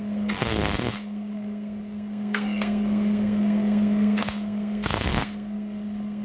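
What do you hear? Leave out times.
MIG welder laying short stitch welds on thin sheet-metal body panel.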